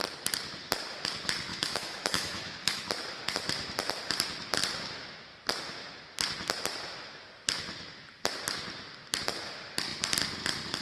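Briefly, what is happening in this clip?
Consumer firework cake firing a fast, continuous run of shots and bursts.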